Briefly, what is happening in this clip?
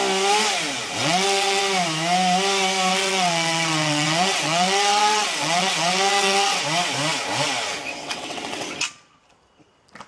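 Two-stroke chainsaw running and cutting wood, its engine revving up and down and dropping in pitch as it bites into the cut, with two brief lulls.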